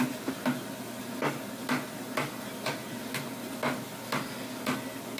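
Sharp clicks about two a second, made to set off a DJ light's sound-active mode so that its colours change.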